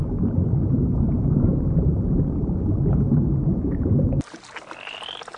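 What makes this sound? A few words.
underwater ambience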